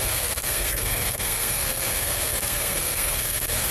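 Steady microphone hiss with a low hum beneath it, and a few faint computer-mouse clicks.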